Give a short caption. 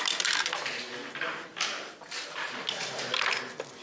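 Backgammon dice and checkers clattering on the board in play.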